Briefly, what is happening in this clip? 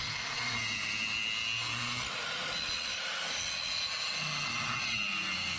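Angle grinder grinding off the heads of steel rivets that hold a rusted coil spring tower to a truck frame, running continuously with its pitch wavering as it is pressed into the metal.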